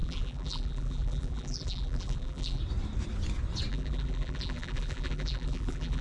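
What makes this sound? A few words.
puppy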